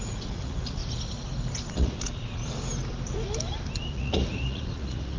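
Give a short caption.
Outdoor background of low steady rumble with scattered short bird chirps.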